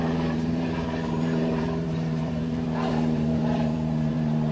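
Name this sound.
engine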